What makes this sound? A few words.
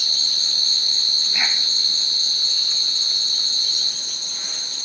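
insects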